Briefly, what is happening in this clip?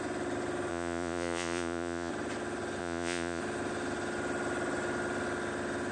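A motor running steadily with a droning hum.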